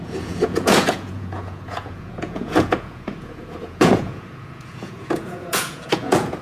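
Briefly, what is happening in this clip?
Plastic retaining clips on the screen edge of a Lenovo IdeaCentre AIO 3 all-in-one snapping loose as a plastic pry tool works along the seam.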